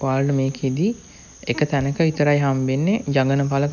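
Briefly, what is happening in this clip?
A man's voice talking in short phrases with pauses between them, over a steady high-pitched whine.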